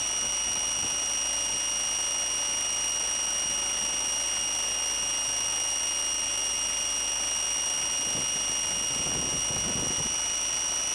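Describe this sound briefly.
Thunder Tiger Raptor E550 electric RC helicopter heard from its own onboard camera: a steady, loud, high-pitched whine from the brushless motor and drivetrain, held at constant speed. Now and then a brief low rumble of rotor wash and wind hits the microphone.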